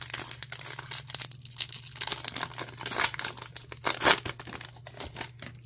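Foil trading-card pack wrapper being torn open and crinkled by hand, a continuous crackling with sharper rips, stopping near the end as the cards come out.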